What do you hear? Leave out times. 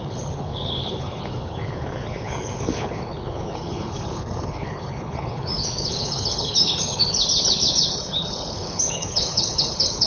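Several birds singing and chirping, calls overlapping, with bursts of rapid trilling notes recurring throughout, over a faint steady outdoor background.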